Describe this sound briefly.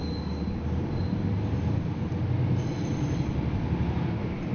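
Inside a KiHa 40 series diesel railcar on the move: a steady rumble of engine and running gear.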